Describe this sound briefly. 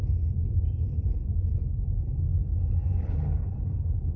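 Steady low rumble of a car on the move, road and engine noise heard from the car, with a few brief swishes.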